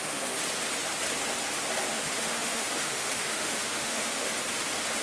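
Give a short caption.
Heavy rain falling steadily: a dense, even hiss, with a few slightly louder single drop hits now and then.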